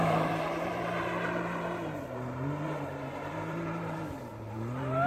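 Off-road vehicle's engine pulling under load at fairly steady revs, with a rushing noise over it, then revving up hard twice near the end.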